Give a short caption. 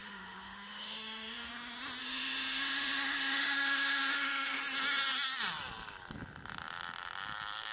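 K&B 7.5cc two-stroke glow engine of a Prater Lap Cat radio-controlled racing boat running hard on the water, a high buzzing note that wavers in pitch.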